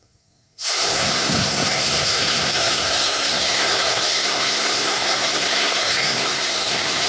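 Wet ground onion, garlic, ginger and chilli paste hitting hot oil in a kadhai: a sudden loud sizzle starts about half a second in and keeps going steadily as the paste fries.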